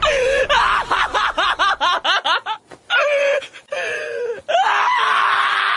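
Shiba Inu screaming while restrained on a vet's exam table: rapid high yelps about five a second, then a few longer cries, and from about four and a half seconds in one long held scream. It is a dog's distress protest at being held for handling.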